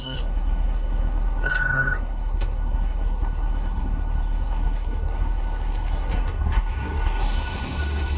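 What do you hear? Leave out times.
A school bus engine rumbles inside the cab and grows louder as the bus pulls away and gathers speed.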